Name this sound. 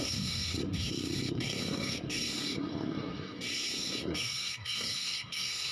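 grinding wheel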